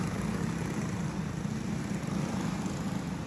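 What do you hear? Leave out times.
Racing go-kart engines running at speed as a pack of karts laps a dirt oval, the buzz swelling and fading as they pass and move away, heard inside an enclosed arena.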